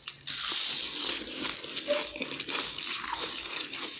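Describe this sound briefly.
Fluffy, flaky frost ice being bitten and chewed: many crisp crunches in quick runs, with short pauses between bites.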